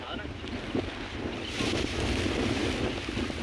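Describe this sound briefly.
Wind buffeting the microphone in a steady low rumble.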